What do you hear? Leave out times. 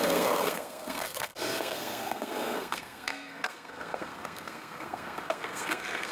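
Skateboard on concrete: several stretches of wheels rolling, broken by many sharp clacks of the board popping and landing.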